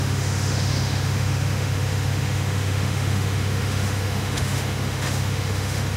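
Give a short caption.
An engine running steadily at a constant speed, giving an unchanging low hum.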